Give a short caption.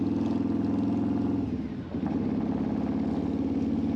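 Harley-Davidson V-Rod's 1.1-litre water-cooled V-twin running at steady road speed under a rider.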